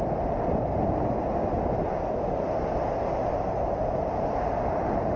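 Yamaha TW200 dual-sport motorcycle riding steadily at road speed: an even, dense rumble of engine, road and wind noise with no distinct engine note.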